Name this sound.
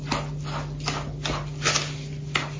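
spoon stirring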